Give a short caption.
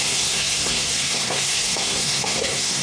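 Ginger and garlic sizzling in hot oil in a pot, with a steady hiss.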